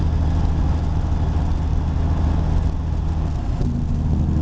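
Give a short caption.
Vehicle engine and exhaust heard from inside the cab at highway speed: a steady, low drone over road noise.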